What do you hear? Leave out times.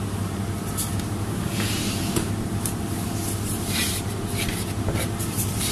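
Silicone spatula scraping batter off the inside of a bowl: a series of faint, soft scrapes over a low steady hum.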